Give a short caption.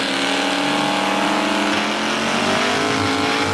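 Car engine held at high revs during a burnout, its pitch rising and falling over the hiss of the spinning rear tyres.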